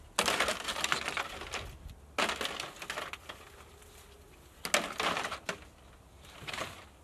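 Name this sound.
plastic crates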